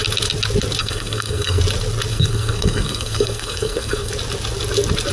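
Underwater crackling: scattered sharp clicks, densest in the first second, over a steady low hum picked up through an underwater camera's microphone.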